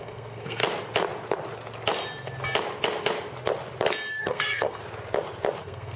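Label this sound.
gunshot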